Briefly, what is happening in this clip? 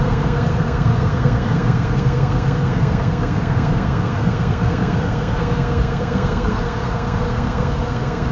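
Bees buzzing steadily around a blossoming cherry tree, many bees together making one continuous humming drone.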